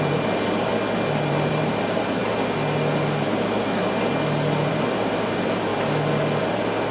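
Tevo Tornado 3D printer running: a steady hum, with a low motor tone that comes on for under a second about every one and a half seconds, five times, as the Z-axis stepper motors raise the gantry.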